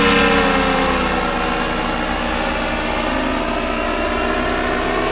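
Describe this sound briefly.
Backpack paramotor engine and propeller running in flight overhead.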